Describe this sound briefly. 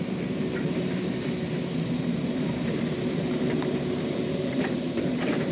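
Yanmar mini excavator's diesel engine running steadily under hydraulic load as the machine works.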